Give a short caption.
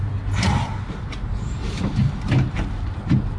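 Irregular clicks and knocks of hand tools and plastic as the grille's last screw and its plastic retaining clip are worked loose from behind, over a steady low hum.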